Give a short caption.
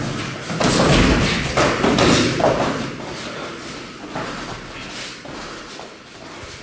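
Kickboxing sparring.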